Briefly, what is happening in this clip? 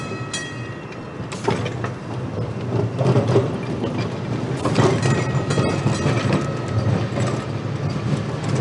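Streetcar No. 6119 running along the track, its wheels clicking over the rail joints under a steady low rumble.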